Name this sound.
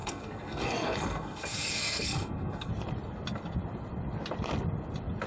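sailboat rigging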